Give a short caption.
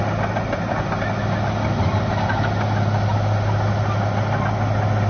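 Crawler bulldozer's diesel engine running steadily with a low drone as it pushes earth.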